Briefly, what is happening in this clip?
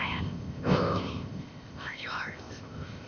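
A boy whispering a few short phrases, with pauses between them.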